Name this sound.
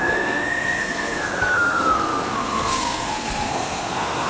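siren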